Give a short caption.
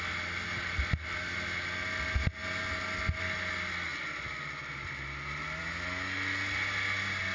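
1988 Ski-Doo Safari Citation 250 snowmobile's two-stroke engine running at trail speed.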